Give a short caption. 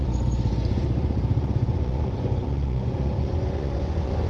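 Engine of the moving vehicle carrying the camera, running steadily as it drives down a concrete road, with road noise around it.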